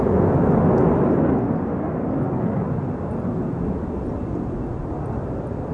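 Jet noise of a JF-17 Thunder fighter's Klimov RD-93 turbofan, afterburner lit, as it manoeuvres overhead. It is a loud, steady rush that eases a little after the first second or so.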